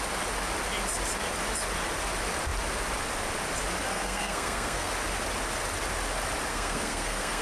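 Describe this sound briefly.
Flowing stream water, a steady even rush.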